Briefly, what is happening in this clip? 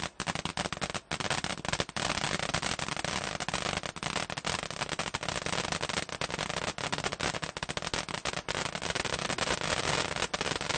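Ground firework fountain hissing faintly.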